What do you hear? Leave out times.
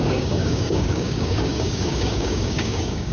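BR Standard Class 4 4-6-0 steam locomotive, a two-cylinder engine, running light.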